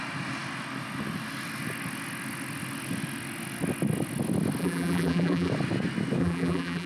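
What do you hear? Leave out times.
Claas Lexion 660 combine harvester running steadily at a distance while it unloads grain through its auger into a tractor-drawn trailer, a continuous machine hum.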